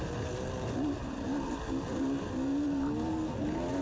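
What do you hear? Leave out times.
Dirt bike engine running hard at high revs as the bike races along a gravel road, its pitch stepping and climbing through the gears, with wind noise on the helmet camera.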